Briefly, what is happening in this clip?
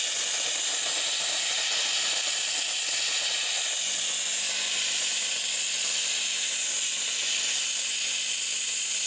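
A 4-bar handheld steam cleaner jets steam onto a soot-stained stone wall with a loud, steady hiss.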